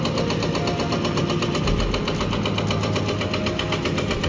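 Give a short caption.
Hydraulic excavator's diesel engine running under load.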